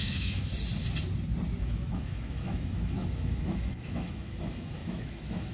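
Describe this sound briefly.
Steam locomotive running.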